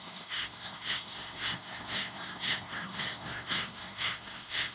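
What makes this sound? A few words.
breathing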